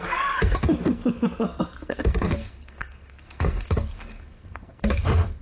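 Spoon and fork clinking and scraping against a bowl of bakso meatball soup during eating: a string of separate sharp clinks.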